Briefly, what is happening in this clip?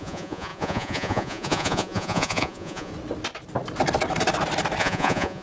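Hand chisel breaking out and paring the saw-kerfed waste from a notch in a timber block: an irregular run of sharp clicks and cracks as the slivers split away, over a steady hum.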